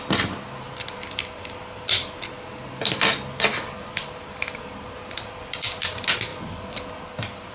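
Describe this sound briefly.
Plastic Lego bricks clicking and snapping together as they are pressed on by hand: irregular sharp clicks, with a couple of short scraping rubs of plastic on plastic.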